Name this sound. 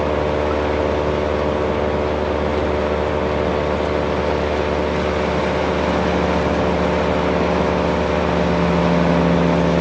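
engine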